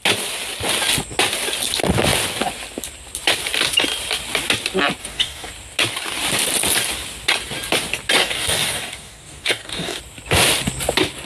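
Pole-mounted harvesting sickle cutting oil palm fronds: irregular scraping, cracking strokes against the frond bases and rustling of the palm leaves, with one sharp, loud knock about ten seconds in.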